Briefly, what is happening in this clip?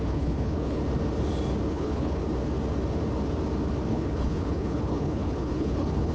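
Cummins ISC inline-six diesel of a 2002 Blue Bird 40-ft transit bus running under way, heard from inside the passenger cabin as a steady drone with road noise.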